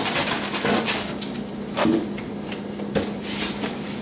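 A price sticker is peeled off a styrofoam cooler and the foam is handled: a run of small crackles and clicks, with a couple of louder knocks about one and two seconds in.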